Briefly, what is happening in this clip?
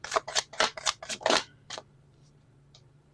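A deck of tarot cards being shuffled by hand.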